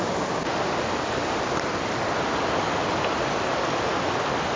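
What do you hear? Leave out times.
Steady rushing of a fast mountain headwater stream and its small falls, an even wash of white water.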